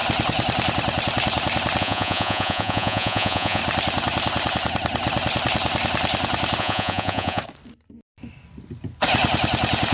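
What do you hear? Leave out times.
Barra 400E electric (AEG-type) BB rifle firing .177 steel BBs on full auto.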